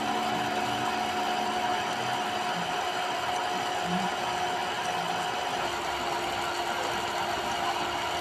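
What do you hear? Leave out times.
Small DC motor and fan of a homemade plastic-bottle vacuum cleaner running steadily, a constant whine over the rush of air being drawn through the hose as it sucks up paper scraps.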